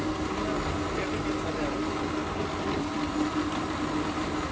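A steady mechanical hum with one constant tone, over even background noise and low rumble.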